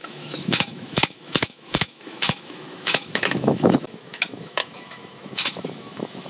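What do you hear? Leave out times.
Pneumatic nail gun firing into wood slats.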